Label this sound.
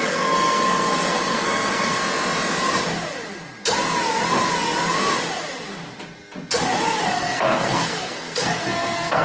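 forklift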